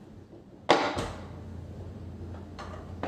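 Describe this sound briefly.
Cloth rubbing over a glass stovetop in short wiping strokes.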